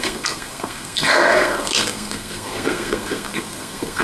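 Biting into a crispy breaded fried chicken strip and chewing it. There is a louder crunching bite about a second in, then small wet mouth clicks as it is chewed.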